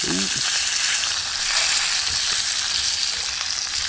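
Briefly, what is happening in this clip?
Splake fillet frying in butter in a pan, sizzling steadily with the skin side browning.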